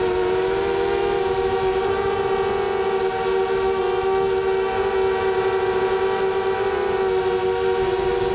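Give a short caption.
FPV drone's electric motors and propellers whining, heard from the onboard camera.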